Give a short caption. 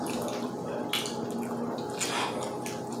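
Close-up eating sounds from fried chicken: irregular wet clicks of chewing and lip smacking, with fingers pulling at the meat, over a steady background hum.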